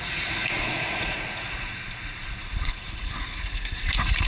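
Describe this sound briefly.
Mountain bike ridden over snow and slush: steady tyre noise with frequent knocks and rattles as the bike and its handlebar-mounted camera jolt over the rough surface.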